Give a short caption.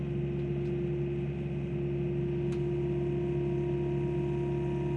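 Skid loader engine running steadily.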